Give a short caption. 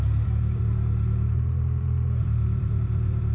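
An engine running steadily, its pitch stepping up and down several times.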